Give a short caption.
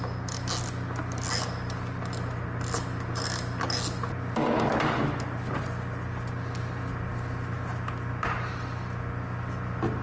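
A steady run of light metal clicks and small clatters from hand tools taking out the bolts of a Bobcat skid steer's front light mount, over a steady low hum.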